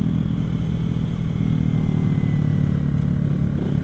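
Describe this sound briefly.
Motorcycle engine running under way, its pitch rising and falling several times as the throttle is opened and closed, over a steady low wind rumble.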